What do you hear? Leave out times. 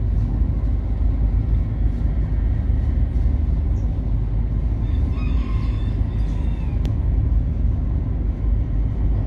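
Steady low rumble of the car carrier's engines and machinery.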